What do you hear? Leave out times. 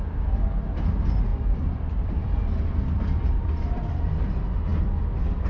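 Train running on rails: a steady low rumble with scattered clicks of wheels over the rail joints.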